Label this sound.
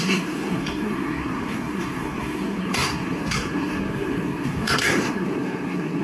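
spatula and wok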